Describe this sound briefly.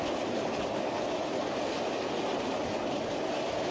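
Train running across a riveted steel truss railway bridge, heard from on board: a loud, steady rumble and clatter of the wheels on the rails.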